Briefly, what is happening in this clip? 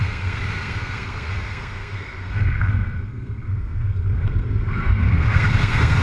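Wind rushing over a helmet or body-mounted camera's microphone during a parachute canopy descent and swoop: a loud rushing with a deep rumble, made by the rush of air at flying speed.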